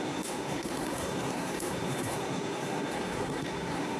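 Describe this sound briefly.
Laser-cut corrugated cardboard handled by hand: scattered small clicks and rustles as the cut-out shapes are pushed out of the sheet.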